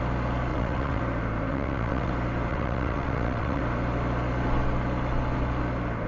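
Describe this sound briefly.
A car driving, with a steady engine hum and road noise and scattered short low thumps.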